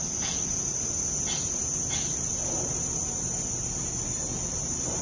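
Steady high-pitched insect trill in the background, with a few faint short sounds in the first half.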